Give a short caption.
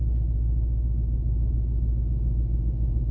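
Ford Mustang GT's V8 idling with a steady low rumble, heard from inside the cabin.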